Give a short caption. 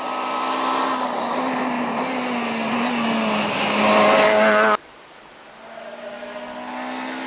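Rally car engine idling steadily.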